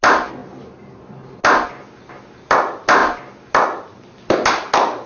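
A slow clap: a small group of people clapping, starting with single claps more than a second apart and speeding up until several come each second.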